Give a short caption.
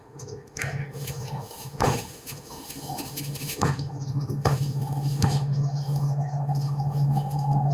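A basketball bouncing on an outdoor hard court.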